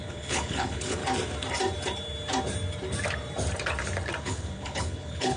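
Irregular light metal clicks and knocks, about one every half second to a second, over a steady machine hum.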